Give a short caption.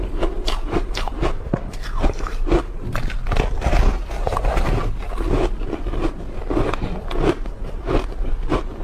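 Slushy ice coated in matcha powder being bitten and chewed, with rapid, closely spaced crunches throughout over a low steady hum.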